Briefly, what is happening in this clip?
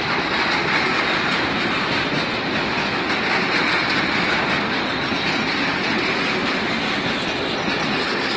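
Intermodal container wagons of a freight train rolling past at close range: a loud, steady rumble of steel wheels on rail.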